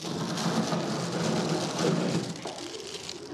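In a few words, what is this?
vaporizer fan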